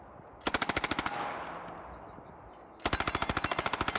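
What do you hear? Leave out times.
Lage MAX-41A submachine gun, a working replica of the M41A pulse rifle, firing full-auto at a very fast rate. It fires three bursts.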